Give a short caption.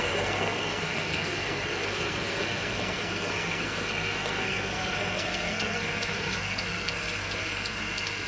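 N-scale model trains running on the layout.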